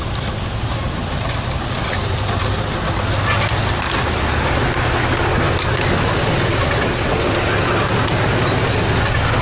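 Miniature live-steam locomotive moving off with its ride-on passenger cars: a steady hiss of steam over a low rumble, with scattered sharp clicks and knocks from the running train, several in close pairs.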